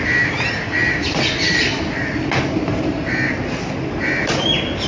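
A bird calling over and over outdoors, short calls about twice a second. Three sharp clicks about one, two and four seconds in, the middle one the loudest, as a taped cardboard box is handled.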